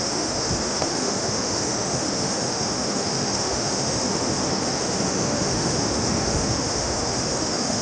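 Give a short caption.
Steady outdoor noise of wind and surf, even throughout with no distinct events, under a strong steady high-pitched hiss.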